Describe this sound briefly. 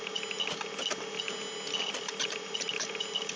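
Computer keyboard typing: irregular key clicks in quick runs and pauses, over a steady background hum.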